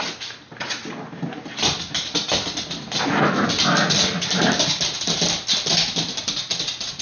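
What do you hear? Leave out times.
Icelandic Sheepdog puppies whimpering and yipping as they play, over scuffling and rustling from their scrambling.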